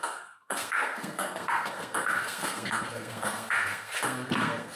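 Table tennis ball being hit back and forth in a doubles rally: a steady run of sharp pocks from the ball on the paddles and the table, roughly one to two a second.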